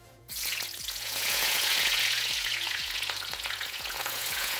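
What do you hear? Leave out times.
Sliced onions going into hot oil in a frying pan: a few taps of the spatula on the plate.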